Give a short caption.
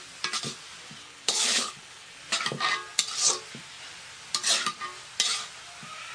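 Sliced onions sizzling in oil in a large metal kadai, with a metal spatula scraping and knocking against the pan as they are stirred.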